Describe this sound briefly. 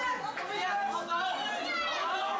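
Crowd chatter: many voices talking over one another at once.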